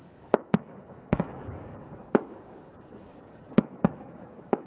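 Fireworks going off: about seven sharp bangs at uneven intervals, with a continuous noisy haze between them.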